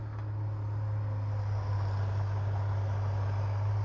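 Caterpillar 963B track loader's six-cylinder Caterpillar diesel engine running steadily as it works a brush pile: a loud, low, even engine drone with a faint high whine over it.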